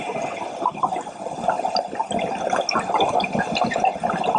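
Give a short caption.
Underwater sound of a scuba diver's regulator breathing.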